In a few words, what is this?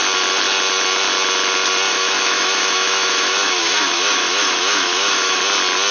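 log splitter engine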